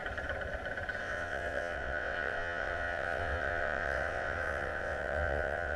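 Steady, muffled underwater drone picked up by an action camera inside its waterproof housing, with a low rumble underneath.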